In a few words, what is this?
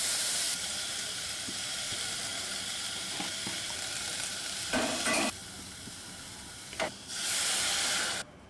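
frying food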